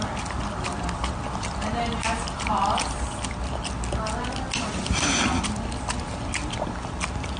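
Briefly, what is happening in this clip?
An English bulldog puppy quietly chewing a crumbly treat, with wet mouth sounds and a few sharp clicks and crunches now and then.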